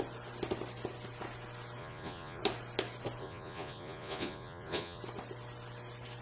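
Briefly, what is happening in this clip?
Small metal clicks and ticks of a tool prying at the back of a brass Schlage Everest KIK lock cylinder to get it off. The clicks are scattered and sharp.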